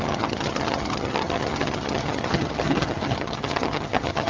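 Heavy rain falling on a car, heard from inside the cabin: a dense, irregular patter of drop hits, with a few deeper thuds a little past the middle.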